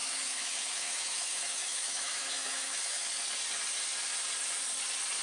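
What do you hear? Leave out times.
Xilix Spectrum waterjet cake cutter's high-pressure water jet hissing steadily as it cuts through a layered sheet cake, over a steady low hum.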